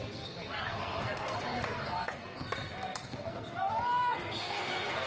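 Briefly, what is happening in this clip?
Sounds of a basketball game in a large gym: a basketball bouncing on the hardwood court amid the calls and shouts of players and spectators, all echoing in the hall.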